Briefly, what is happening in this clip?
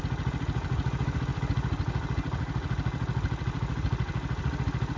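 A vehicle engine idling steadily, a low, even rumble, with a few faint ticks over it.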